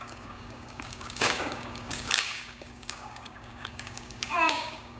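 Short sniffs and light handling clicks as a small tin of grooming product is held to the nose and smelled, then a brief vocal sound near the end.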